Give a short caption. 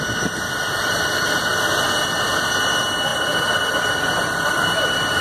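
Fire engines running at a fire scene: steady engine and pump noise with a constant high whine over it.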